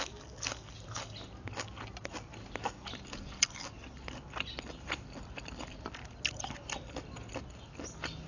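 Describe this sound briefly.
Close-miked chewing of crisp raw vegetables.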